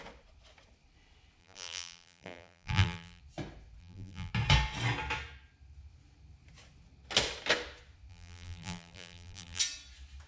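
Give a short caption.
Plastic instrument-cluster parts being handled and fitted together on a bench: scattered clicks, knocks and rattles of panels and bezel pieces.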